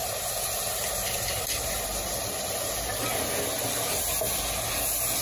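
Onions and meat sizzling in oil in a pressure cooker pot while a spoon stirs in the ground spices, a steady frying hiss. A sharp click of the spoon against the pot about one and a half seconds in, and a lighter one near the end.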